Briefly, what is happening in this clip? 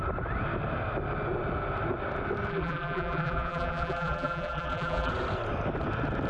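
MV Agusta Turismo Veloce Lusso's three-cylinder engine running under way at a fairly steady speed, its pitch drifting slightly up and down, with wind rushing over the camera microphone.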